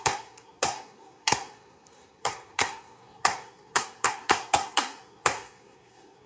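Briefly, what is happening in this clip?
Square metal baking tin, filled with freshly poured chocolate ganache, knocked against the countertop about fifteen times in quick irregular runs, to settle and level the mixture. Each knock is sharp with a short metallic ring.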